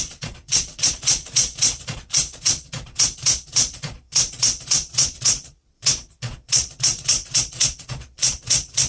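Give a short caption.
Smith-Corona Galaxie Deluxe manual typewriter being typed on.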